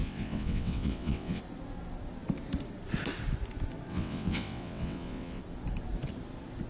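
Buttons of a Casio scientific calculator being pressed in a quick, irregular run of soft plastic clicks, with a few sharper clicks standing out.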